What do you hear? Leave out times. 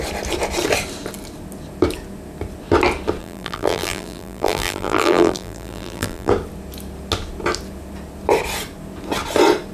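Kitchen knife cutting raw chicken breast on a wooden chopping board.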